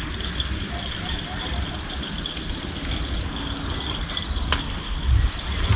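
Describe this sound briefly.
Crickets chirping in a steady, high, pulsing trill, with a low uneven rumble underneath.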